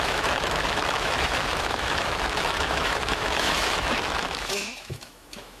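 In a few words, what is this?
rain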